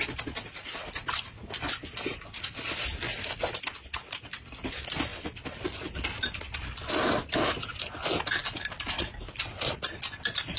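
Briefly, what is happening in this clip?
Close-miked eating sounds: chewing and slurping, mixed with irregular clicks and clinks of utensils on bowls and plates.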